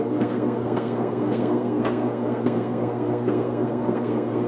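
A steady low hum with a few faint, irregular footsteps over it.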